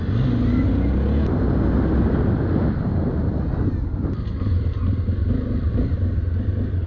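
Patrol motorcycle's engine running as it rides slowly along a dirt road, with a steady low rumble of engine and wind on the microphone.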